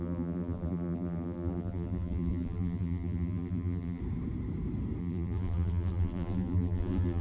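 Steady roar of a jet airliner heard from inside the cabin, mostly deep rumble and hiss. It grows louder about halfway through as the plane rolls out on the runway after touchdown.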